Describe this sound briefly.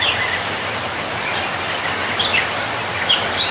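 Birds chirping and singing all through.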